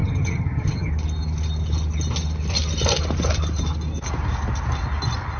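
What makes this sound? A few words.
dog tags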